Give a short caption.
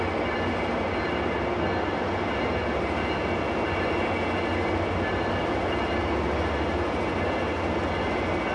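MBTA MPI HSP46 diesel locomotive hauling a train of Rotem bilevel coaches past.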